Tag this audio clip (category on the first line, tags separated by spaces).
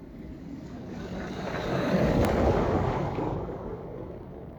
Sound effects > Vehicles
car automobile vehicle